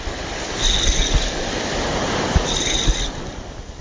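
Spinning reel with a broken line roller bearing squealing in two short, high bursts as the rotor turns, over the steady wash of surf.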